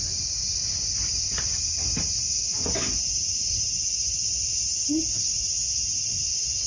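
Steady high-pitched insect chorus, with a few faint knocks between about one and three seconds in.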